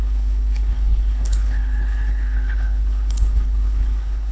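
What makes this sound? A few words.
computer mouse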